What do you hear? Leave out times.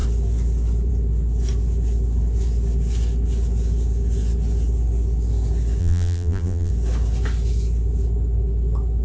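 A steady low hum throughout, with faint rubbing and small clicks as hands wipe and handle parts of a sewing machine.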